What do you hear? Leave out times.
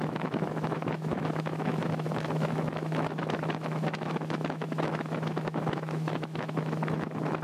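A motorboat's engine running steadily underway, a constant low hum held on one note without change in speed.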